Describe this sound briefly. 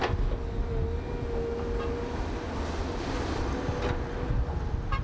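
Heavy diesel earthmoving machine running under load, with a steady whine over the engine's rumble and scattered metallic clanks and knocks.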